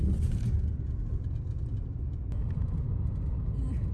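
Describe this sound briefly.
Road noise inside a moving car's cabin: a loud, steady low rumble of engine and tyres.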